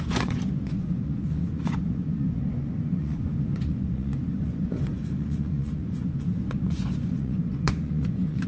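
Pokémon trading cards being handled: slid one behind another in the hand, with scattered soft flicks and clicks, over a steady low hum.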